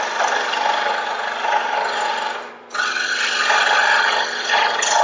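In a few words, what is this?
scroll saw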